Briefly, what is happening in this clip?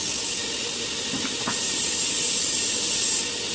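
MIG welding arc on steel, a steady high-pitched hiss.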